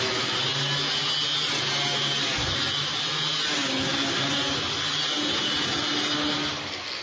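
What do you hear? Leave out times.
Angle grinder cutting through steel mesh sheet with a steady, loud grinding noise over its motor hum.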